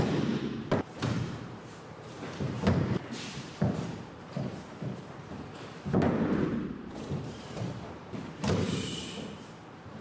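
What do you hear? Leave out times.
Bodies and bare feet thudding and slapping onto padded training mats during martial-arts throws and takedowns: many sharp impacts at irregular intervals.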